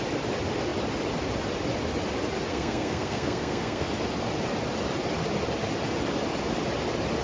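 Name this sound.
waterfall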